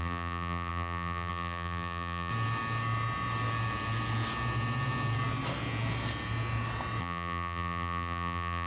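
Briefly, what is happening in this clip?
Rotary pen tattoo machine running with a steady electric hum as the needle works the skin.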